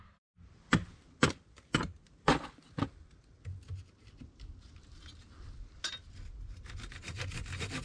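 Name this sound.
hammer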